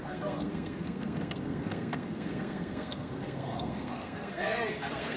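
Indistinct voices, strongest in the last two seconds, over a steady low rumble and scattered short clicks.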